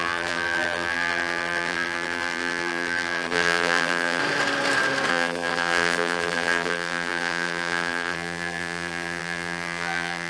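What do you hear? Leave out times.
Panasonic countertop blender motor running under load as it blends beetroot chunks and ice into juice. It makes a steady whine that wavers as the load changes and shifts pitch a few times.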